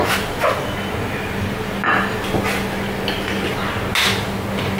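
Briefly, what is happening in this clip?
Light knocks of a ceramic plate being handled on a cloth-covered countertop.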